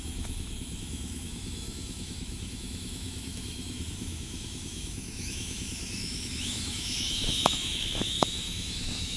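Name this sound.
drone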